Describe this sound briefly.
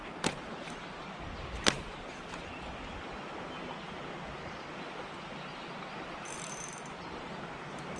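Casting with a spinning rod and reel over a faint steady outdoor hiss, broken by three sharp clicks of reel and rod handling.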